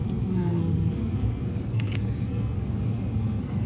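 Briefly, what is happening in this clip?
Steady low background rumble.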